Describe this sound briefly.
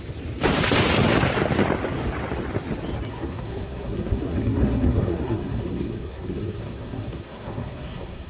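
Thunderstorm: steady rain with continuous low thunder rumble.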